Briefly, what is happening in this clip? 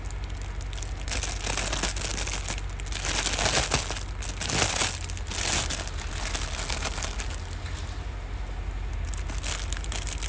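Clear plastic bag crinkling and rustling in irregular bursts as a pair of plastic glasses is pulled out and unwrapped.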